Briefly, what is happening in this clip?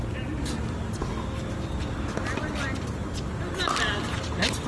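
Pickleball rally.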